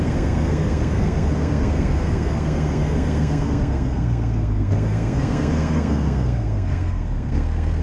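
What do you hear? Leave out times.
Tractor engine running steadily while it pushes snow with a front-mounted containment plow.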